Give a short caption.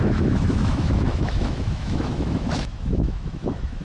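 Wind buffeting the microphone.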